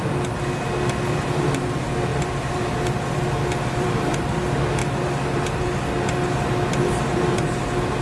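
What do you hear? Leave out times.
Pneumatic wire-rope lubricator in operation, with the steel wire rope running through its grease housing: a steady mechanical hum with several held tones and a continuous fine ticking.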